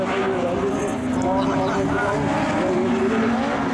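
Rallycross car engines running steadily, with people talking nearby.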